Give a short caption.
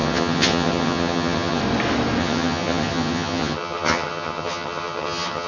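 Scattered light clicks and taps of hands working on a car door's inner hardware and plastic vapour barrier, over steady shop room noise.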